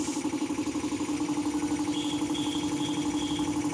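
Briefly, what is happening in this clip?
Piston air compressor running steadily for the spray painting, a loud hum that pulses rapidly.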